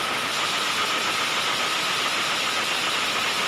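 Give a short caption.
Racing motorcycle engine held at high revs on a stand: a loud, steady, harsh drone that hardly changes.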